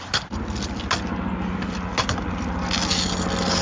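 Kick scooter on asphalt: three sharp clacks as the deck and wheels strike the pavement during the hop and spin, then the wheels roll over rough pavement. A steady low hum runs beneath.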